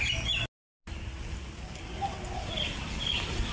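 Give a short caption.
Birds chirping in short, scattered calls over a low steady background rumble.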